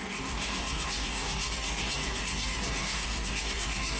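Starter motor cranking a VW 1.9 TDI PD130 (ASZ) four-cylinder diesel with the glow plugs removed and the injectors disconnected, so the engine spins over fast without firing: a steady rasping run of rapid, even pulses. It is a priming crank to pump oil up to the top of the cylinders before the first start.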